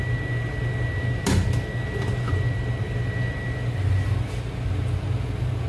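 One sharp click of a metal spoon, taking pizza sauce onto dough, about a second in. Under it runs a steady low hum, and a faint high tone stops about four seconds in.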